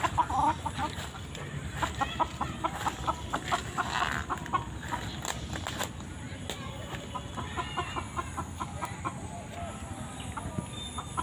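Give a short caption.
Chickens clucking in several quick runs of short, rapid clucks.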